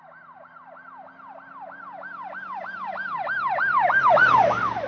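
Emergency vehicle siren in a fast yelp, rising and falling about four times a second, growing louder to a peak about four seconds in and then fading.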